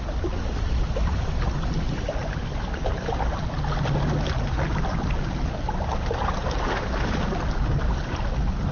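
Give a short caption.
Thunderstorm over a river.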